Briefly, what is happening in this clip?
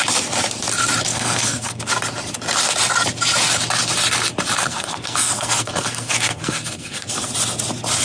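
A cotton sock being worked down over a cardboard insert: soft, irregular rustling and scraping of fabric against cardboard and paper, with small clicks, over a faint steady low hum.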